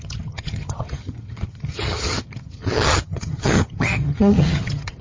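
Biting into and chewing a fried black squid burger close to the microphone, with several short crunchy bites through the middle. Near the end come a couple of brief nasal, voiced sounds.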